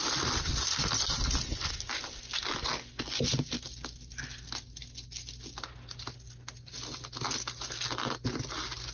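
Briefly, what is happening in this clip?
Packaging crinkling and rustling as jewelry is handled.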